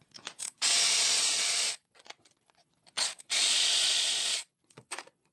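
Cordless electric ratchet running twice, about a second each, to spin out the two 14 mm bolts holding the clutch slave cylinder on top of a manual transmission. Short clicks and knocks of the socket and tool are heard between and after the runs.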